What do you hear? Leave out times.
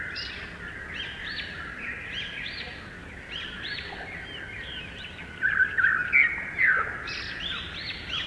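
Birds singing.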